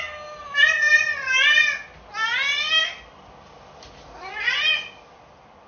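Long-haired domestic cat meowing repeatedly, about five meows in quick succession, some rising in pitch and some falling, with the last one about five seconds in.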